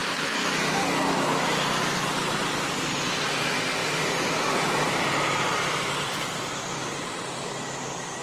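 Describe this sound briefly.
Road traffic passing.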